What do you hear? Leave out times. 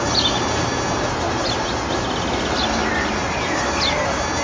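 Insects buzzing and chirping.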